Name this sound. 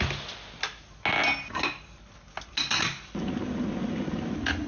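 rain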